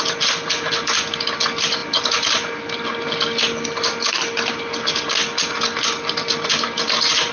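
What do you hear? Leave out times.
Battery-powered rotating fishing game toy running: a rapid, irregular plastic clatter from its turning pond and fish over a steady motor hum.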